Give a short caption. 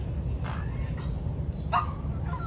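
Chickens clucking.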